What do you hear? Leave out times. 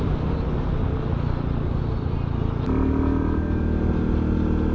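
Royal Enfield Classic 350 single-cylinder engine running on the road, under a strong rush of wind noise while riding at speed.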